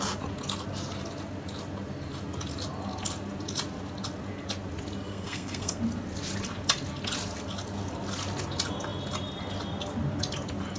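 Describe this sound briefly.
Fingers squishing and mixing curry-soaked rice on a plate: many small, irregular wet clicks and squelches, over a faint steady low hum.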